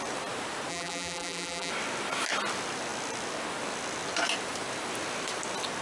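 Makeup items being handled: one sharp click about two seconds in, a softer double click later and a few faint ticks near the end, over a steady low hiss.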